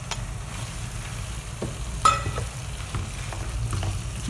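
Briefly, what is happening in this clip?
Okra pieces tipped into hot frying masala and stirred with a spatula in a pan.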